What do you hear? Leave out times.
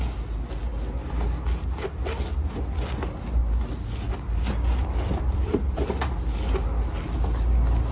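A cloth wet with soapy water is wiped back and forth over a painted car bumper, making irregular rustling, scuffing strokes over a low, steady rumble.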